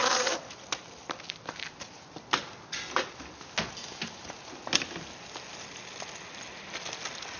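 Longboard wheels sliding hard on asphalt for about a second, the loudest sound here. Then come scattered light knocks and clicks of footsteps and a portable toilet's plastic door being handled.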